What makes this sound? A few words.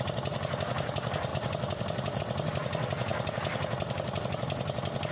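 engine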